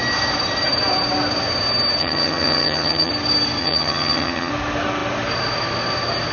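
Haas SL10 CNC lathe cutting with a button insert under flood coolant, the spray hissing under a steady high-pitched squeal from the cut that drops out briefly about four and a half seconds in. The uploader puts the squeal down to a feed rate that is too slow.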